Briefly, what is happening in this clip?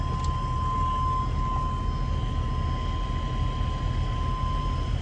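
Chevy Express 3500 box truck's engine idling steadily.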